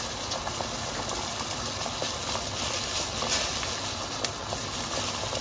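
Chicken pieces boiling in water in a stainless steel pot at a rolling boil: a steady bubbling hiss, dotted with many small pops.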